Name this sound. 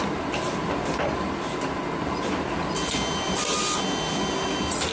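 printer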